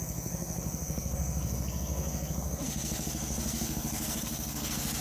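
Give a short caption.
A small engine running steadily with a fast, even pulse.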